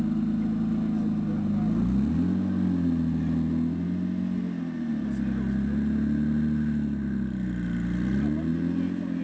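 Modified Porsche 996 Twin Turbo's twin-turbo flat-six running at a steady idle, with the revs raised gently twice, each time rising, holding briefly, then dropping back to idle.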